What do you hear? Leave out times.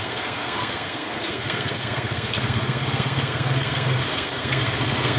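Steady rain falling on a wet street.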